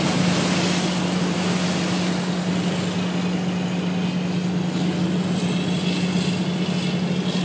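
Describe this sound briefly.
Steady low drone of amphibious vehicle engines running in the water.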